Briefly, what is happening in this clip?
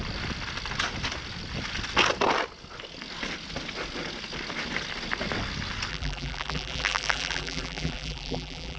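Mountain bike rolling fast over a dirt trail: tyres on dirt and stones, the bike rattling over bumps, and wind rumbling on the camera microphone.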